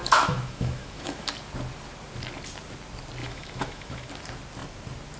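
Chopsticks stirring dry flour in a bowl as water is poured in: faint soft scraping with scattered light ticks, loudest right at the start.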